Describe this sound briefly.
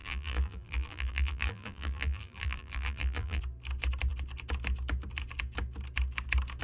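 Computer keyboard typing sound.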